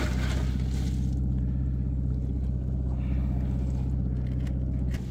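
Boat engine running steadily while trolling, its low hum dipping slightly about four and a half seconds in. Near the start, ice crunches and rustles in the cooler as a salmon is pushed down into it.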